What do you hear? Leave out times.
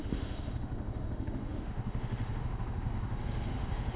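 Hero Xpulse 200 4V's single-cylinder engine running.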